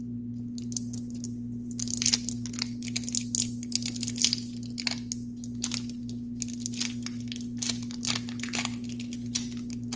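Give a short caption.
Tape being picked and peeled off the thermistor wires at a 3D printer's hotend: irregular crackly tearing and crinkling in clusters, with scattered clicks, over a steady low hum.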